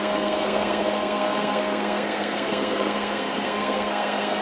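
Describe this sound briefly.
Silvercrest SSWR A1 robot vacuum cleaner running on a hard tiled floor.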